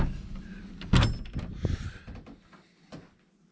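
Two sharp knocks about a second apart, followed by a few lighter clicks and taps that die away to quiet near the end.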